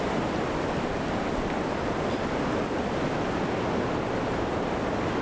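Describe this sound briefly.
Steady rushing of the fast-flowing Lower Niagara River, a loud, even noise that does not change.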